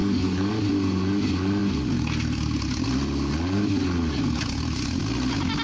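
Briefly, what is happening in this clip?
Modified Isuzu Trooper's engine revving up and falling back again and again under heavy load as the off-road rig crawls up over a wrecked car.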